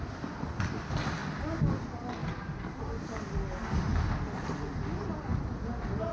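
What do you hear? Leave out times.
Ice hockey game sounds: indistinct voices and calls of players and onlookers over the hum of the rink.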